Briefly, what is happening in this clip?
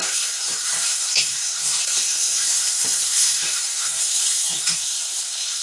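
Goat meat sizzling as it fries dry in its own rendered fat in a stainless steel saucepan, cooked down and browning to the point of almost burning.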